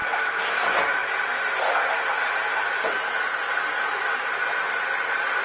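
Kitchen tap running steadily with a faint whine, with a few light knocks.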